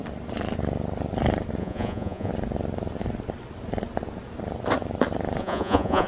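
Domestic cat purring steadily close by while being stroked, with a few short clicks in the second half.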